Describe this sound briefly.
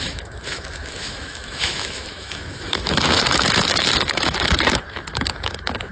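Black plastic trash bag over a wire live trap crinkling.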